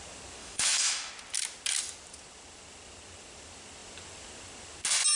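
Two .22 rimfire shots from a Henry H001 lever-action rifle, about four seconds apart. After the first shot come two quick clicks as the lever is worked open and shut. The second shot hits a steel target, which rings on briefly.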